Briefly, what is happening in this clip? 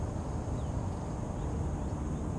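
Steady low rumbling wind noise on the drone camera's microphone as it lies in the grass.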